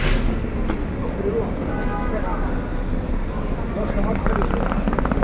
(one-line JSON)
{"title": "Quxi Road, Huangpu District - on the road", "date": "2013-11-26 17:07:00", "description": "Walking on the road, Follow the footsteps, Traffic Sound, Students voice conversation, Pulling a small suitcase voice, Binaural recording, Zoom H6+ Soundman OKM II", "latitude": "31.21", "longitude": "121.49", "altitude": "10", "timezone": "Asia/Shanghai"}